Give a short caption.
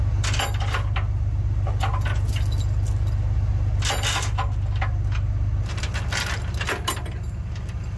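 A truck engine idling steadily, with tow chains repeatedly rattling and clanking against the semi tractor's steel frame and fifth wheel as they are handled.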